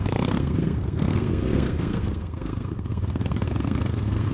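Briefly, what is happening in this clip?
Kawasaki KLX 140G dirt bike's single-cylinder four-stroke engine running steadily while riding, dipping briefly in level several times.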